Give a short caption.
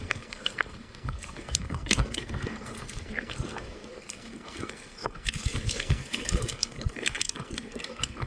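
Mountain bike descending a rough, rocky trail.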